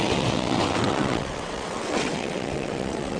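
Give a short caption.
Small ocean surf breaking and washing over rocks around the feet, with wind buffeting the microphone.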